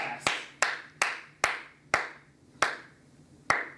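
Slow, scattered handclaps: about eight single claps that space out and trail off, a thin, half-hearted round of applause.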